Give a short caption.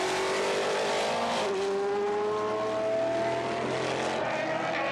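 Endurance race cars, both sports prototypes and GT cars, passing one after another at full racing speed. Their engine notes overlap and repeatedly rise in pitch as they accelerate through the gears.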